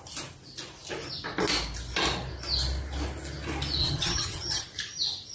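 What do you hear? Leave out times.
A small bird chirping over and over in short falling chirps, mixed with the clicks and clatter of dishes and hands at a meal.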